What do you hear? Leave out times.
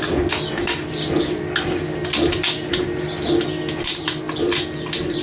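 Irregular clicks and scrapes of a small metal-tipped tool picking and prying printed support material out of the grooves of a 3D-printed ABS part, with bits of plastic snapping free, over a low steady hum.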